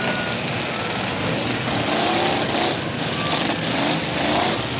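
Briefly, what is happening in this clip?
Engines of many demolition derby cars running and revving together in a dense, steady din.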